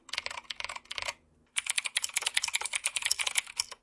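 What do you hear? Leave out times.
Typing on a Keychron K8 mechanical keyboard with Gateron Blue clicky switches.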